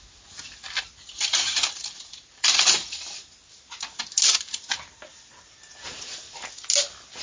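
Intermittent scraping or rustling, then two sharp knocks about two and a half seconds apart, the first the louder.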